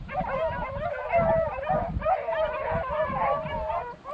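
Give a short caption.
A pack of beagles baying together in many overlapping voices, the cry of hounds running a rabbit's scent trail. Wind rumbles on the microphone underneath.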